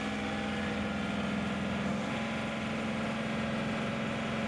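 John Deere 2038R compact tractor's diesel engine running steadily at high speed, about 2,650 rpm on the tachometer, at or just above its rated speed. It is driving the hydraulic pump during a flow test.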